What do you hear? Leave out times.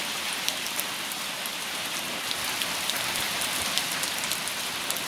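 Steady rain falling on trees and leaves: a continuous hiss with scattered single drops ticking sharply through it.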